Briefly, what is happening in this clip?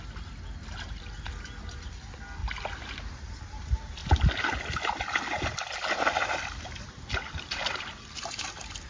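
Pond water splashing and sloshing.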